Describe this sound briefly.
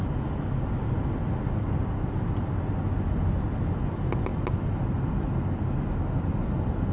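Steady road and engine noise of a moving car heard from inside the cabin.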